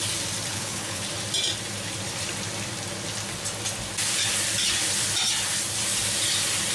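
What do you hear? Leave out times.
Vegetables and pieces of oxtail sizzling in hot oil and fat in a kazan, stirred with a metal spatula.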